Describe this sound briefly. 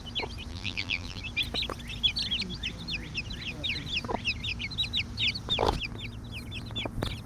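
A brood of chicks peeping nonstop in short high chirps, many falling in pitch, with a mother hen clucking a few lower notes now and then.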